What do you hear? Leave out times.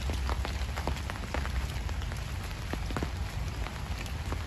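Steady rain falling, with many sharp, scattered drop ticks over an even hiss and a low rumble underneath.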